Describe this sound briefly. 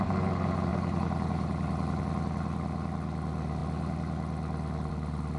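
2018 Chevrolet Camaro ZL1's supercharged 6.2-litre LT4 V8 being started.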